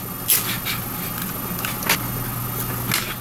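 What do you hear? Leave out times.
Clear sticky tape pulled and torn off a desk dispenser while paper tubes are handled: a scattering of short crisp rips and rustles, over a steady low hum.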